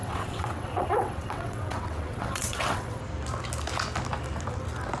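Homemade slime being kneaded and pulled apart by hand, giving scattered sticky clicks and snaps over a steady low hum. A brief voice-like sound comes about a second in.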